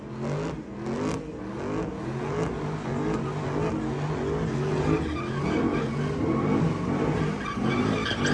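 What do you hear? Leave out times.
A car spinning donuts: its engine revs hard and drops back again and again while the tyres squeal.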